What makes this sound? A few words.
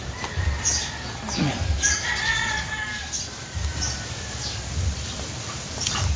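rooster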